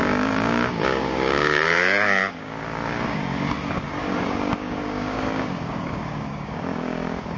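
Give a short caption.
2013 Yamaha YZ250F's 250cc four-stroke single-cylinder dirt-bike engine riding a trail, revving up and easing off with the throttle.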